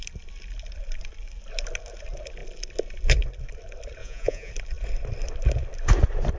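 Underwater sound through a camera housing: a low rumble of moving water with many scattered sharp clicks and a few heavier knocks, the loudest a little after three seconds in and again near the end, where it cuts off suddenly.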